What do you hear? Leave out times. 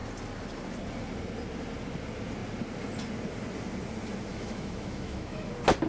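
Caterpillar C13 ACERT diesel engine of a 2009 NABI 416.15 (40-SFW) transit bus running steadily, heard from on board as an even drone.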